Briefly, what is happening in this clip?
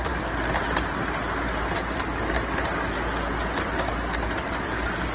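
Model freight train running on its track as its cars roll past, a steady rumble with frequent light clicks from the wheels and track.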